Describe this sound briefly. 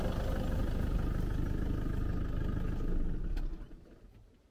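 Pickup truck driving up with its engine running, growing louder as it comes close.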